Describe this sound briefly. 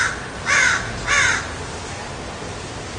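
Several American crows cawing over and over in two bouts of harsh, repeated caws.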